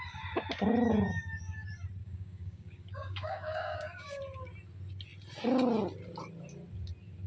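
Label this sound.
rooster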